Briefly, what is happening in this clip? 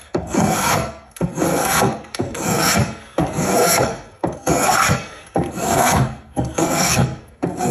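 Spokeshave cutting a chamfer along the edge of a wooden seat, each push a short rasping stroke that takes off a shaving. The strokes come one after another in a quick, even rhythm.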